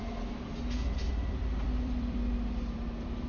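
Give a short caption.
SOR NB12 city bus heard from inside during a ride: the engine and drive rumble swells and eases several times as the bus pulls away and slows, with a whine that comes and goes and occasional rattles and clicks.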